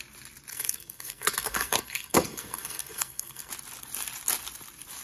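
Plastic wrapping crinkling and crackling as hands pull open a wrapped jewelry pouch, in irregular handling noises with one sharper crackle a little past two seconds in.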